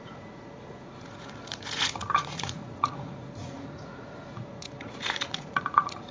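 Pomegranate rind tearing and crackling as hands pull the scored fruit apart into segments, in two bursts about one and a half and five seconds in, with a single sharp snap between them.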